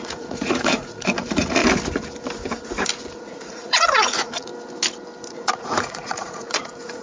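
Small metal horn parts and screws clinking and knocking as they are handled on a wooden workbench, a dozen or so sharp clicks, with a short falling metallic screech about three and a half seconds in.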